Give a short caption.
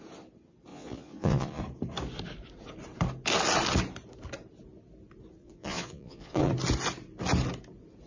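Sneakers being handled and set down on a cardboard shoebox: scattered knocks, thuds and scrapes.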